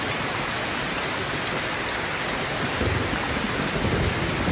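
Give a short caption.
Heavy rain pouring steadily.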